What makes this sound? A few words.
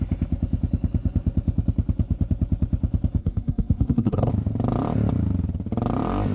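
motorcycle exhaust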